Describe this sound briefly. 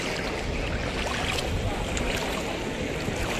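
Steady wind buffeting the microphone over shallow floodwater splashing as people wade through it.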